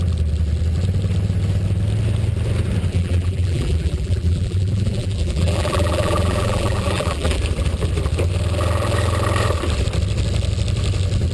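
An ATV engine runs steadily with a low drone. About six seconds in, a second Can-Am ATV drives up close past it, adding its own higher engine note for about four seconds before it fades.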